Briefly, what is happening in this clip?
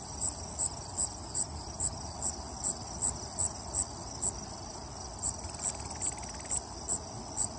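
Insects chirping in a fast, even high-pitched rhythm.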